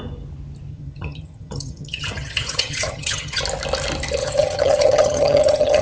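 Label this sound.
pouring water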